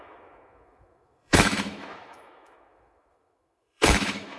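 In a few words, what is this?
pistol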